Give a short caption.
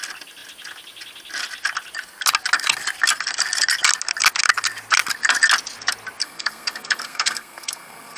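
Wire bird cage clinking and rattling as a caged spotted dove moves about in it: irregular bursts of sharp clicks and metallic clatter, separated by quieter gaps.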